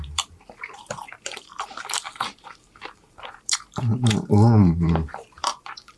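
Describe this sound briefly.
Close-miked chewing of fried rice, with wet mouth clicks and smacks and the utensil clicking in the plastic bowl.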